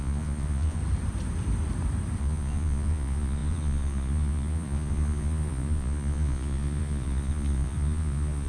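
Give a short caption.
Steady night-time outdoor background: a low rumble, with a faint continuous high-pitched insect drone over it.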